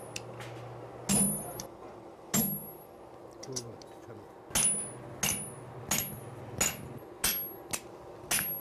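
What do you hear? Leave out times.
Hammer blows on hot iron at a blacksmith's anvil, each strike with a short, high metallic ring.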